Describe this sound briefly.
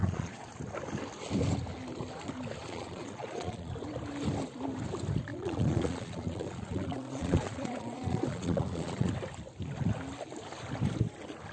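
Steady outdoor wind and floodwater noise buffeting the microphone, with faint distant voices now and then.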